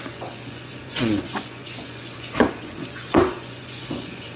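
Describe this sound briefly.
Knife chopping on a cutting board.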